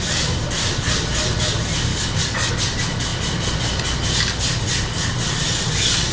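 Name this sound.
knife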